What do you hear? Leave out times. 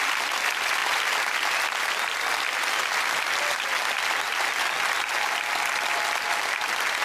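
Large arena audience applauding steadily, a dense patter of clapping with a few scattered cheers.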